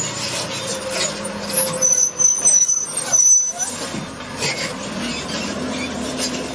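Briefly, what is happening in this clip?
Sinotruk Howo 6x4 dump truck driving over rough dirt ground: its diesel engine runs under load with road and body noise.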